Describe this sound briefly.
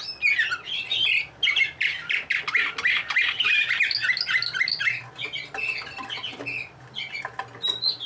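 Canary singing.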